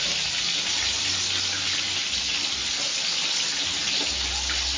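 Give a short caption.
Tempeh slices frying in hot oil in a wok.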